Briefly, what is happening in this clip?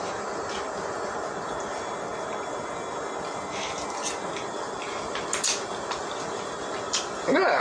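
A few light, scattered clicks of a metal fork against a paper plate as spaghetti is stirred, over a low steady background hiss.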